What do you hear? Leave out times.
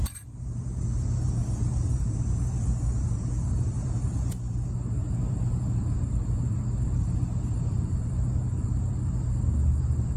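Outdoor summer ambience: a steady high-pitched insect drone over a constant low rumble.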